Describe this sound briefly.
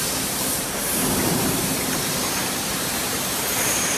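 Automatic glass-bottle washing and conveyor line running.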